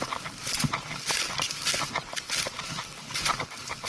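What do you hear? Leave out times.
Footsteps crunching through dry leaf litter on a forest path, with hiking pole tips striking the ground, in a steady walking rhythm.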